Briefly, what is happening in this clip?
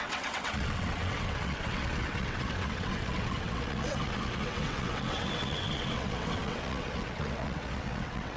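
Suzuki GSX1300R Hayabusa's inline-four engine through a WR'S titanium slip-on muffler.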